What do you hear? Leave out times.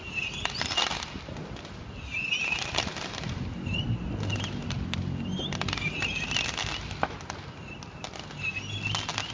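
Distant fireworks going off across the city: scattered sharp bangs and pops.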